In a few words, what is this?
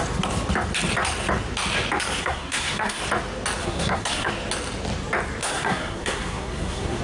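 table tennis ball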